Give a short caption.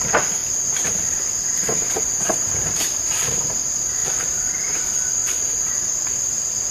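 Steady high-pitched insect drone of rainforest crickets. Scattered knocks of bamboo and wood are being handled.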